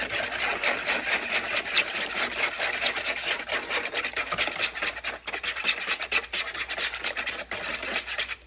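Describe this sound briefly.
Scattered sharp taps and knocks as eggs are cracked into a plastic mixing bowl.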